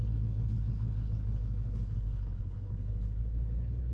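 Supercharged V8 exhaust of a 2023 Ford Mustang Shelby GT500 running at low revs as the car pulls slowly away, growing steadily fainter.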